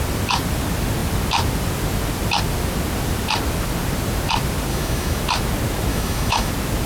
Sound effects > Human sounds and actions
Steady ticking of a small clock, mechanical and rhythmic.
clock, foley, mechanical, tick, ticking